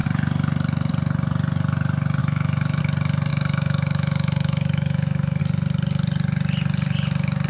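A small engine running steadily at a constant speed, with an even, rapid pulse and no change in pitch.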